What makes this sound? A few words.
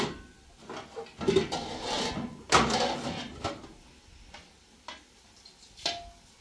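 dishes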